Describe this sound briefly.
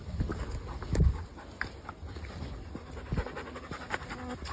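A Bernese mountain dog panting as it walks, over footsteps on a dirt trail.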